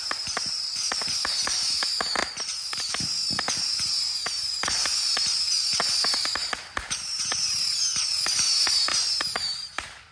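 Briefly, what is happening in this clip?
Quick-fused firework rack of whistling deadheads and rainbow pixel shots firing in rapid succession: overlapping high whistles, each falling slightly in pitch, over a dense run of sharp pops and cracks.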